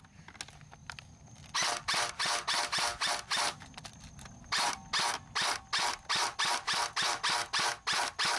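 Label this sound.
airsoft gun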